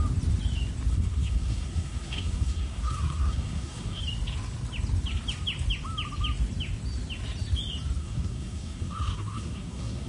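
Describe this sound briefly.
Birds calling.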